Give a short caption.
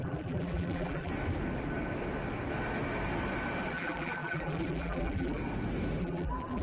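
LNER Azuma (Hitachi Class 800-series) train running slowly past at close range, its wheels squealing on the curving track.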